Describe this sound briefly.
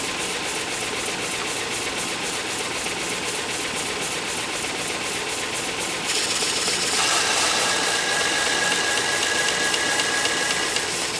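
Shopsmith-driven 6-inch belt sander running steadily.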